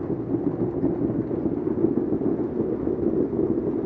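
Heavy hail mixed with rain pelting parked cars and pavement: a loud, steady din of countless small impacts.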